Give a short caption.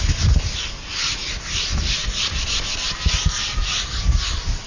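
Handheld whiteboard eraser wiping a whiteboard clean.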